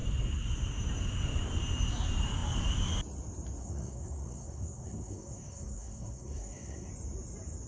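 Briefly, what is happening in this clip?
Insects trilling steadily in high, unbroken tones, over a low rumble of wind on the microphone.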